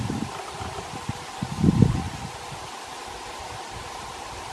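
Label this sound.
crow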